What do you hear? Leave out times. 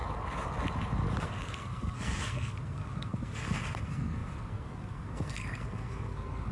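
Footsteps through dry fallen and mulched leaves on grass: soft crunches and rustles now and then, over a low steady background rumble.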